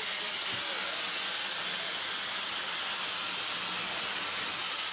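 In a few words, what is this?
steam locomotive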